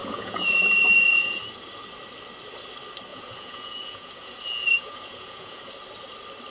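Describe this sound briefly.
Underwater pool sound during scuba play: a stretch of bubbling, rushing water noise.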